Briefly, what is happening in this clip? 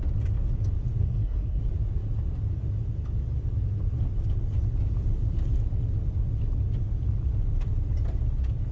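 Car driving along an unpaved dirt road: a steady low rumble of engine and tyres, with scattered small clicks.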